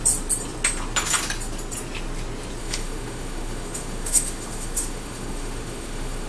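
Eating sounds at a table: scattered clicks and small scrapes of a fork on a plate, with mouth noises of chewing, over a steady low room hum.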